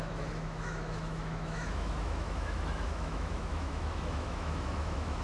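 Sri Lankan diesel passenger train rumbling alongside the platform: a steady engine hum, then about two seconds in a louder, deeper drone takes over.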